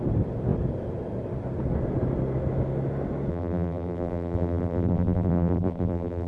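Motorcycle riding along at low road speed, its engine running steadily under wind buffeting the microphone; a steady low engine hum stands out from about two seconds in to about five and a half.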